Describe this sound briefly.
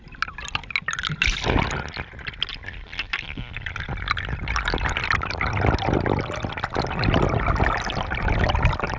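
Underwater sounds of a freediver through a camera's waterproof housing.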